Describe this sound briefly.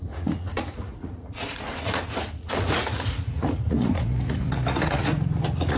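Plastic wrapping crinkling and hard plastic tool-case parts knocking and clicking as a rotary hammer is packed into its carry case.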